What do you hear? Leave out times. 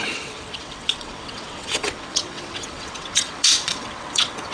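Cooked king crab leg shells being cracked and pulled apart by hand, with chewing and sucking of the meat. There are irregular sharp cracks and snaps throughout, a few of them much louder than the rest.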